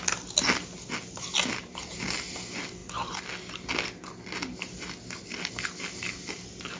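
A person chewing a mouthful of Doritos tortilla chips with the mouth closed: a faint, irregular run of small crunches.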